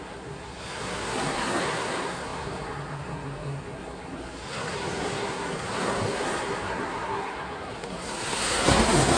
Soundscapes > Nature
Beach ambience recorded in Calanque Saint Barthélémy, Saint-Raphaël, France Small/tiny waves crashing on the beach's peebles. Some traffic from the road. Recorded with a tascam DR40.